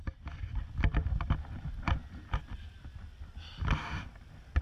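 Wind buffeting a pole-mounted action camera's microphone, with scattered knocks from handling and a brief rustling burst about four seconds in.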